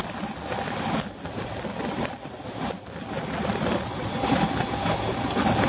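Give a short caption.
Wind rushing over a bicycle-mounted camera's microphone, mixed with tyre noise on a wet road and passing car traffic, with a few sudden brief drops in the noise.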